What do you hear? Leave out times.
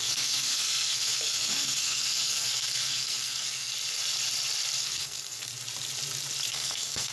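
Fish pieces shallow-frying in hot oil in a nonstick wok, giving a steady loud sizzle, with a metal spatula clicking and scraping against the pan now and then.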